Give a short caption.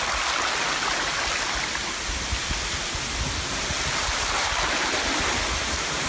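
Rushing water of a rocky stream below a waterfall, a steady hiss that grows slightly louder.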